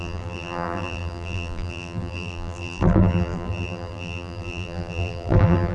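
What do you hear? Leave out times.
Aerial firework shells bursting at a distance.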